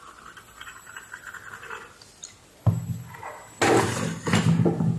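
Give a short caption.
A thin metal pick faintly scraping over the coating of a damaged metal-oxide varistor.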